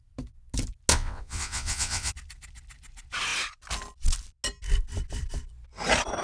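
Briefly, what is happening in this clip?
Close-miked food-prep sounds in quick succession.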